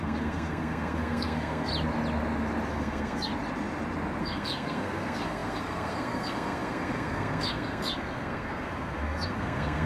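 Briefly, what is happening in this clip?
A steady rumble of traffic or an engine.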